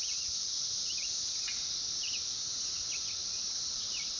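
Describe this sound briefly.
A chorus of insects.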